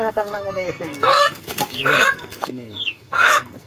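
A chicken being held in the hands, squawking and clucking in a series of separate calls about a second apart.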